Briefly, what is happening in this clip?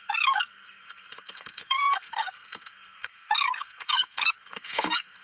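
Cordless drill-driver running screws through a metal door-mounting bracket into a cupboard door panel, in several short bursts with squeaky chirps between.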